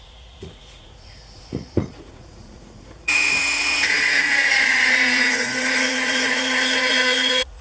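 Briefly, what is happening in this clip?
Handheld rotary tool with a felt polishing bob running against a steel file, polishing the metal.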